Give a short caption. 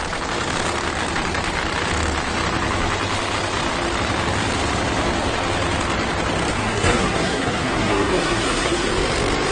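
Supercharged nitromethane-burning drag-racing V8 running loud and steadily.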